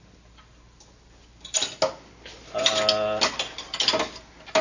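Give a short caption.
Metal sockets clicking and rattling as they are taken off a socket rail in a tool chest drawer, in scattered sharp clicks.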